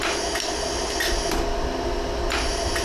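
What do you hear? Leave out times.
iWeld jewellery laser welder firing keyhole-weld pulses into a gold ring prong.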